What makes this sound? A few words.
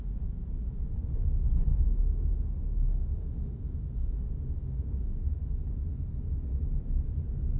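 car interior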